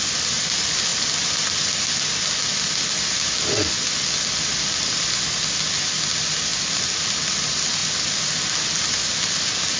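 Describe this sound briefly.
Sliced carrots and broccoli sizzling in oil in a frying pan.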